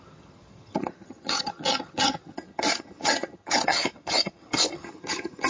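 Hand ratchet working the 12 mm bolts of a backhoe seat plate, clicking in short strokes about two or three times a second, starting about a second in.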